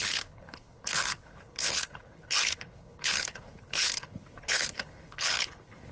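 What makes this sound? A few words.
ratchet wrench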